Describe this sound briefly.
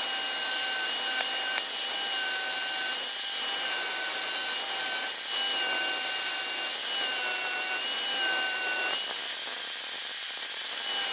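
Handheld rotary tool with a small grinding disc running at speed and grinding the edge of a steel saw-blade knife blade: a steady high whine over a grinding hiss.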